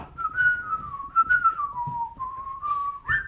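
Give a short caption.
A person whistling a tune, one clear note at a time with quick slides between notes, starting with a sharp click.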